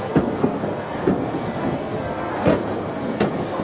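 Several sharp smacks of strikes landing between wrestlers in a ring, the loudest about a third of a second in and another just before three seconds, over the murmur of a crowd in a hall.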